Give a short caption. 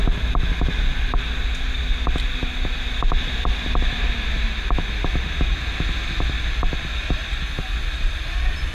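Wind buffeting the microphone of a helmet-mounted action camera on a moving bicycle, over a steady hiss of road and traffic noise.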